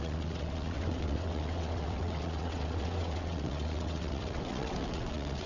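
Steady rushing noise of rain outdoors, with a strong deep rumble held beneath it.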